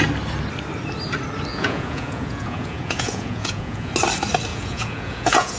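Stainless steel bowl and plate clinking together as rice is served, with a few separate sharp metal clinks.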